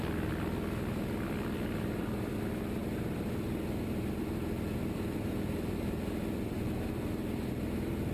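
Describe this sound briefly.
A Van's RV-6A single-engine light airplane in flight, its piston engine and propeller droning steadily.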